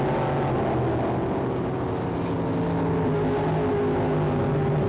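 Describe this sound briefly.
Racing speedboat engines running at speed as boats pass, a loud steady engine note that drifts slowly up and down in pitch.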